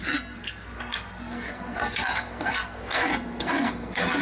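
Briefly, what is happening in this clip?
Metal scrapers scraping and tapping across the steel cold plate of a rolled-ice-cream pan, spreading a thin layer of ice cream mixed with crushed cookies flat as it freezes.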